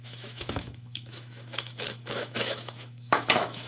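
A knife slitting the packing tape on a cardboard box in a series of short scrapes, then the tape tearing and the cardboard flaps rustling as the box is pulled open, loudest a little past three seconds in.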